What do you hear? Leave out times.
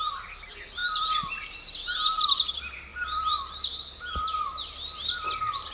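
Morning birdsong.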